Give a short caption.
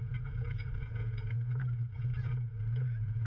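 Off-road race car's engine running hard under load, heard from inside the cabin as a loud steady drone, with frequent knocks and rattles from the car crossing rough ground.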